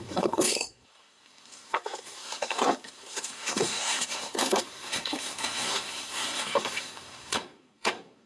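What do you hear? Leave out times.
Metal tools clattering and knocking against the steel steering linkage of a van's front suspension.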